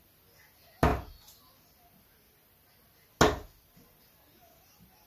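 Two steel-tip darts striking a Winmau Blade 5 sisal bristle dartboard: one sharp thud about half a second in, the next about two and a half seconds later.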